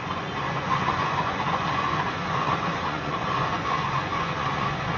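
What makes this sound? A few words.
gas torch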